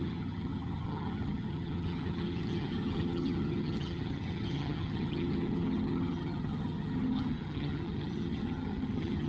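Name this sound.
engine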